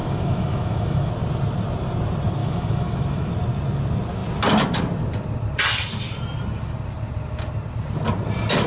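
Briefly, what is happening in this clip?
International DT466 turbo diesel truck engine running at a steady low idle.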